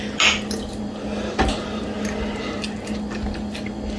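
Raw chicken chunks squished down into a glass mason jar by hand, packed tight to press out air pockets for raw-pack canning. A sharp click about half a second in and a smaller one about a second later, over a steady low hum.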